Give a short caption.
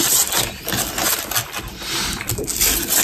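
Hands pulling apart slices of takeaway pizza in its cardboard box: the crust tearing.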